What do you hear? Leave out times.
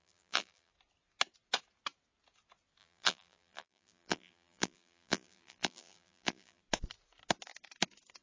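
Hammer striking a steel chisel against rock.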